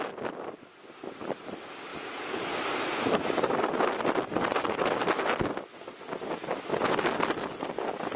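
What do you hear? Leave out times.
Strong typhoon wind buffeting the microphone over heavy surf breaking against the breakwater.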